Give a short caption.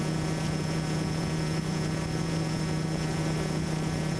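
DJI Phantom quadcopter's motors and propellers running steadily in a hover, a constant low buzz with a thin high whine above it, heard up close from the drone's own on-board camera.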